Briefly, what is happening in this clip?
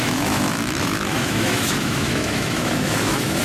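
A pack of motocross bikes racing past together, many engines at high revs rising and falling and blending into one dense, continuous drone.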